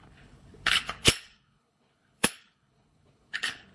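Unloaded Glock 43X 9mm pistol being worked by hand: a couple of sharp metallic clacks about a second in, a single crisp click about halfway through, then another quick cluster of clacks near the end. These are the slide being racked and the light trigger being dry-fired.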